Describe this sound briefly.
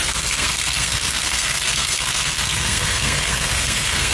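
Shredded potato and carrot pancake (gamjajeon) batter sizzling in hot oil in a nonstick frying pan.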